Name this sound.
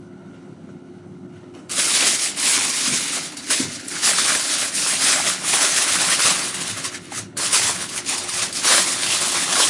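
aluminium foil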